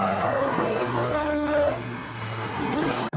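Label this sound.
car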